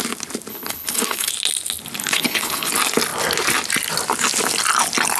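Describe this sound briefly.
Close-miked eating sounds: biting into and chewing sauce-glazed fried chicken, with irregular crunching of the fried coating as the meat is pulled off the bone.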